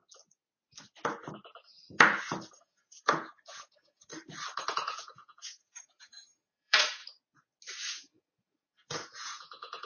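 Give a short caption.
Chef's knife chopping pitted olives on a wooden cutting board: a run of uneven knocks of the blade on the board, with a few louder strikes.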